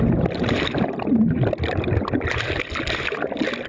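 Lake water churning and gurgling around a submerged action camera, heard muffled through its waterproof housing.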